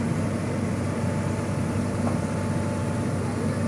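Komatsu hydraulic excavator's diesel engine running steadily at close range, an even low hum.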